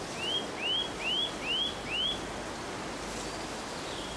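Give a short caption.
Outdoor ambience: a steady low background hiss and rumble with birds singing.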